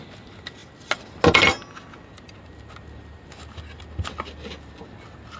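Plastic case of a Ridgid 18V compact lithium battery pack being pried apart and handled: scattered light plastic clicks and knocks, with one loud sharp clack about one and a half seconds in as the case comes open.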